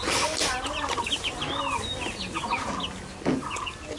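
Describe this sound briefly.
Chickens clucking in the background with small birds chirping, over close eating sounds: chewing and mouth smacks.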